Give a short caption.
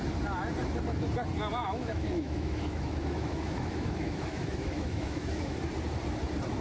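Steady low drone of a berthed ferry's engines mixed with wind and waves washing over the pier, with people's voices calling out now and then.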